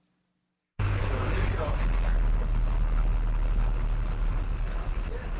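A bus engine running with road noise, heard from inside the bus: a steady low rumble that cuts in suddenly about half a second in, after a moment of silence.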